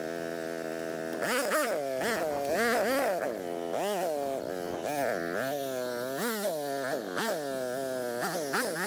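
Dirt bike engine heard from a distance, buzzing steadily at first, then revving up and down again and again as the throttle is worked under load on a steep climb.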